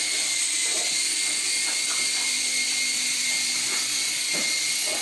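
Air Hogs Fly Crane toy remote-control helicopter in flight: its small electric rotor motors give a steady high-pitched whine. Its battery is almost dead.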